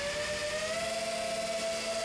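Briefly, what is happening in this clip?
FPV racing quadcopter's Cobra 2204 2300kv brushless motors spinning Dalprop 5040 three-blade propellers, heard from a camera mounted on the quad.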